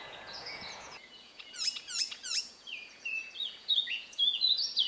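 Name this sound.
birds and insect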